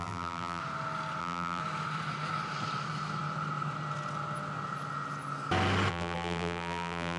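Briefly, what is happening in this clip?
Oshkosh L-ATV armored tactical vehicle's diesel engine running off-road, with a steady high whine under it.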